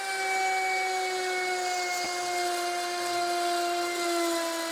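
Trim router spindle of a CNC router running at speed with its bit cutting wood: a steady motor whine whose pitch sinks slowly, with a faint click about two seconds in.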